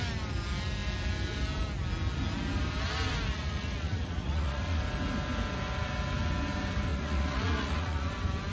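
Small quadcopter drone's propellers whining in the air, the pitch swinging up and down three times as it manoeuvres: near the start, around the middle and near the end. A steady low rumble lies beneath.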